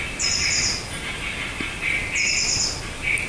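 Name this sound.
bird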